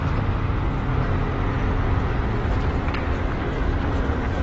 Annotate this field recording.
Sunday evening, a traffic triangle, almost no cars, but many trams passing-by, pedestrians in between. (Sony PCM D50, Primo EM172)